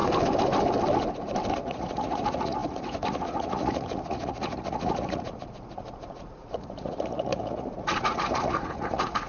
Sound effects > Objects / House appliances
TOONWarb-Blue Snowball Microphone, CU Warble, Squishy, Watery Nicholas Judy TDC
A squishy watery warble.